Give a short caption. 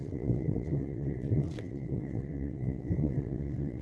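Thunder rumbling low and continuously, swelling and easing, picked up on a phone's built-in microphone.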